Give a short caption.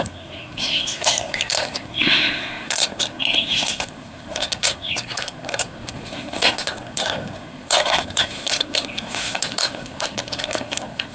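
Plastic Lego bricks being handled and pressed together: many sharp, irregular clicks and clacks, with brief rustling now and then.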